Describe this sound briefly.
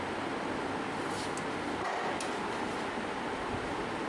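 Steady room noise, a smooth hum and hiss like an air conditioner or fan.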